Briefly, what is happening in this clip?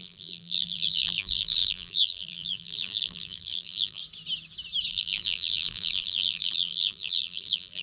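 A brooder full of baby chicks peeping continuously, a dense chorus of many short high-pitched chirps, with a faint low steady hum underneath.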